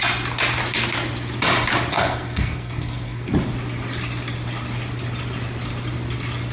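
A bag of cat treats crinkling in a handful of short rustles over the first three seconds. Under it runs the faint steady trickle and hum of a plastic pet drinking fountain.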